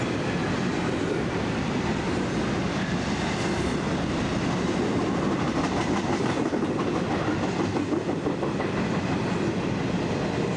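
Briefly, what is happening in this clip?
Double-stack intermodal freight train's well cars rolling past close by: a steady, loud rumble of steel wheels on rail that holds even throughout.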